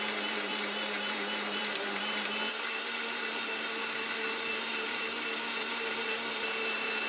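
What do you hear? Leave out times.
Electric mixer grinder (mixie) grinding, likely the fried coconut and spice paste for the gravy.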